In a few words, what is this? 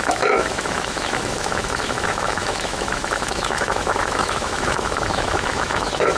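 wok cooking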